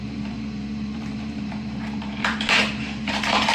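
Earbud box being opened: a steady low hum for the first couple of seconds, then a sharp click and a run of rustling and scraping as the cardboard box and its paper and plastic packaging are handled.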